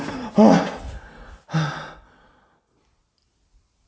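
A person's loud gasping breaths, three of them in the first two seconds. Then the sound cuts off suddenly to silence.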